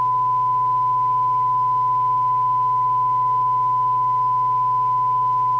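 A steady 1 kHz test tone, the signal generator's modulation received by the Harrier CBX FM CB radio and played through its speaker with the squelch open, over a low steady hum.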